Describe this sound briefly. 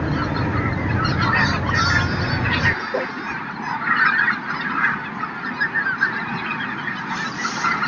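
A large flock of geese honking and calling all together in a dense, continuous chorus.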